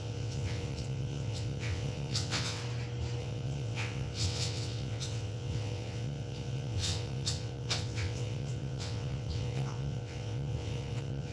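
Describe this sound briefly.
Small hard candy-coated M&Ms being set down one at a time on a paper sheet over a wooden tabletop: light, irregular clicks and taps.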